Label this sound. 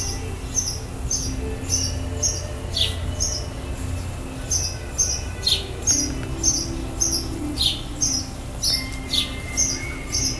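bird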